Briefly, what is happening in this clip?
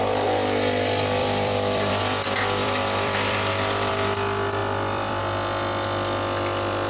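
A 19-bar capsule espresso machine brewing.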